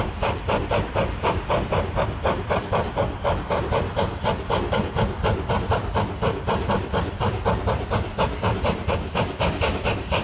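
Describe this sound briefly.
USATC S160 2-8-0 steam locomotive working.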